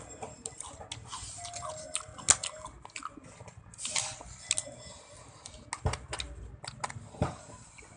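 A person chewing and biting food close to the microphone, with scattered sharp crunches and clicks.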